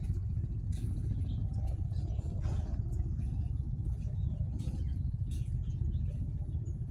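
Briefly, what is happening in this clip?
Wind buffeting the phone's microphone: a steady low rumble that flutters unevenly, with scattered faint clicks.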